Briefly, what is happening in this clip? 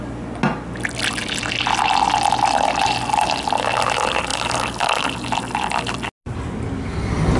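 Fresh coffee poured from a Cuisinart glass carafe into a cup.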